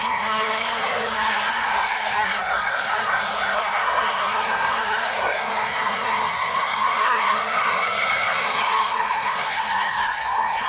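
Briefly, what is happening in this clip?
Several fire engine sirens wailing at once, their long rising and falling glides overlapping.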